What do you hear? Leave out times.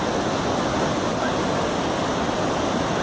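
Large waterfall cascading down a tall rock face into a river pool: a steady, unbroken rush of falling water.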